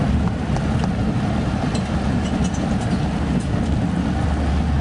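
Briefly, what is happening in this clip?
Komatsu PC130F crawler excavator's diesel engine running steadily with a low hum while the machine tracks and works its boom in shallow river water.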